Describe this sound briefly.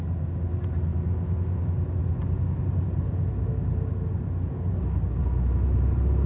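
Cummins ISL9 diesel engine of a NABI 40-foot transit bus, heard from the rear seats while the bus drives.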